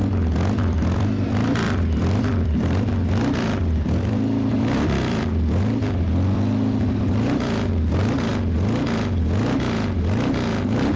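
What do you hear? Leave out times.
1966 Kawasaki W1 SS 650's four-stroke parallel-twin engine running.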